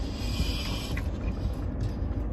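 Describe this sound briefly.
A person biting into and chewing a grilled chicken sandwich on a ciabatta bun.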